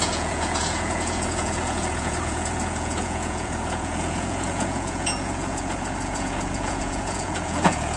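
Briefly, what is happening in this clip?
Massey Ferguson tractor engine running steadily as the tractor pulls a forage harvester and wagon, with a few sharp clanks from the hitched machinery.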